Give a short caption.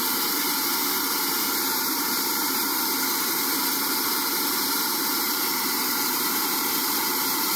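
Air flow bench running steadily, its motors pulling air through an intake manifold at about 350 cfm with a continuous rush of air.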